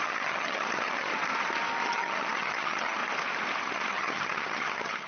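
Audience applauding: a dense patter of many hands clapping that holds steady, then dies away quickly at the very end.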